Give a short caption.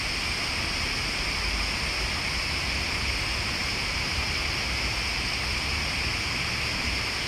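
Steady, high-pitched insect chorus in woodland, an unbroken buzz that holds its pitch throughout.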